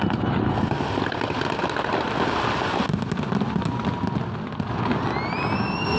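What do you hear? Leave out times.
Fireworks display: a dense, continuous crackling and popping of bursting shells.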